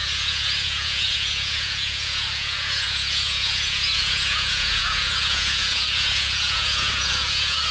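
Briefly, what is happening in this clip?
A dense chorus of many birds chirping and calling at once in bamboo, a steady unbroken din of overlapping high calls.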